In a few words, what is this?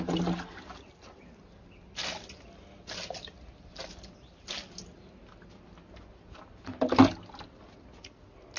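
water splashing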